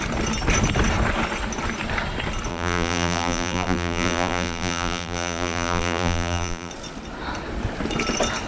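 Single-speed mountain bike riding fast over rocky dirt trail: tyres crunching over dirt and stones, with the bike rattling and knocking at each bump.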